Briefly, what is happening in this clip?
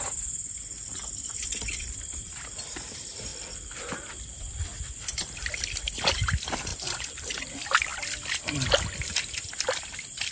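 Crickets chirping steadily.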